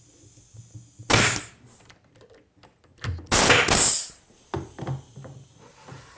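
Ridgid stapler firing staples into a cabinet's wooden nailer strips: one sharp shot about a second in, then two more in quick succession about three and a half seconds in, followed by a few light knocks.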